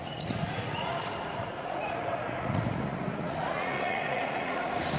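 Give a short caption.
A futsal ball being kicked and bouncing on the wooden court of a large, echoing sports hall, with players' voices calling during play.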